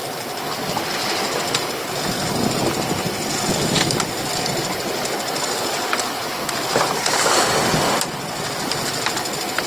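Sea water sloshing and slapping against the hull of a small open boat, with a steady low rumble, broken by scattered sharp clicks and knocks.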